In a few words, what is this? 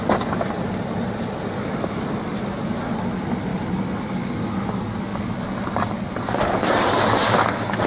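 footsteps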